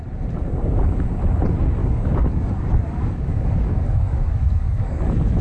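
Wind buffeting the camera microphone as the electric unicycle rides along, a steady low rumble, with a few sharp knocks at the start and about one and two seconds in.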